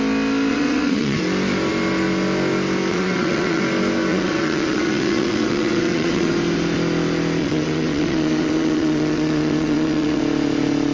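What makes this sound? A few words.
motorcycle engine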